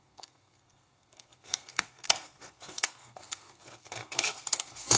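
A small box-cutter blade slicing through the sticker seal on the back of a retail packaging box. Starting about a second in, a series of short scraping strokes, the loudest near the end.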